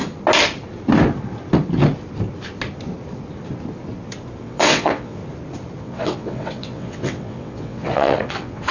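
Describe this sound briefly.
Hand tools clinking and knocking against the metal housing of an alternator held in a bench vise.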